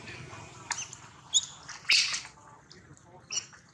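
A few short high-pitched squeaks and chirps from macaques swimming in a pond. The loudest is a sharp burst about two seconds in.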